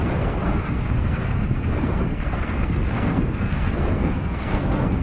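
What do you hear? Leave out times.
Mountain bike descending a dirt trail at speed: wind buffeting the microphone over tyres rolling on dirt, with frequent knocks and rattles as the bike goes over bumps.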